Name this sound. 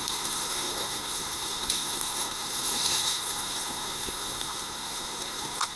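outdoor ambience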